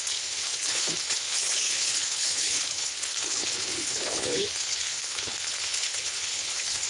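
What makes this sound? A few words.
frying food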